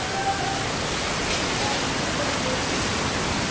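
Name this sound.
floodwater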